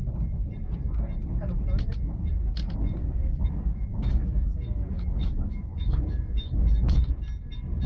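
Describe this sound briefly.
Inside a vintage passenger coach hauled by an Hr1 steam locomotive: a steady low rumble from the moving train, with frequent knocks and rattles from the wheels and the coach.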